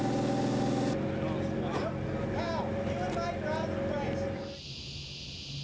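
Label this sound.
vehicle engine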